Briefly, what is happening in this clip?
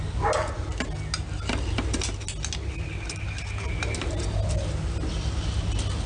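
Steel screwdrivers clicking and scraping against the transmission shaft and thrust bearing inside an open backhoe gearbox case as they lever at the bearing, a string of light metallic clicks over a steady low hum.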